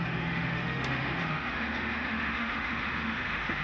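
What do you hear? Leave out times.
Tow truck engine running steadily at idle, with a little change in tone in a few places.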